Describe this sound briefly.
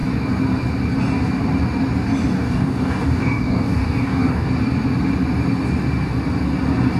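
Steady low roar of a glassblowing studio's gas-fired furnaces and burners. A faint hiss of steam comes from the wet wooden block held against the hot glass.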